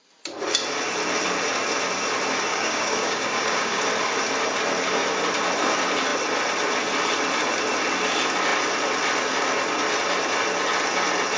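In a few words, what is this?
drill press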